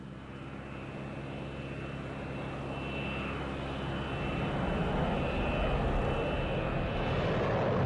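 Jet airliner engines running, with a steady high whine over a rushing noise that grows steadily louder.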